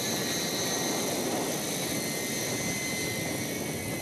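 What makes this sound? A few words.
model helicopter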